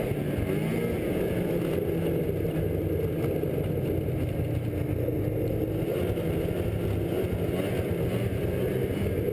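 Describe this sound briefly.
Snowmobile engine running steadily at low speed, heard up close from the rider's helmet.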